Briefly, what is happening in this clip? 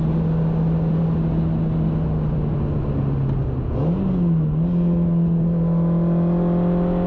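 Modified Peugeot 106 Quicksilver's four-cylinder engine, heard from inside the cabin under hard driving.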